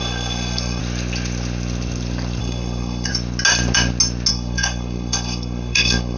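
A metal utensil tapped against the rim of a bowl to knock off the last of the beaten egg: a series of about seven sharp clinks starting about halfway through, the first the loudest. A steady low hum runs underneath.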